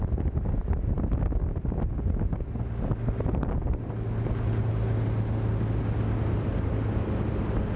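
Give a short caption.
Boat's outboard motor running steadily under way, with a low hum, and wind buffeting the microphone.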